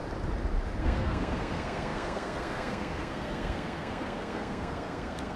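Sea surf washing and breaking against a rock ledge, a steady rushing noise, with wind rumbling on the microphone.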